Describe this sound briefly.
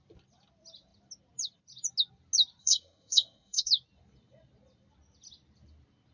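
Saffron finch chirping.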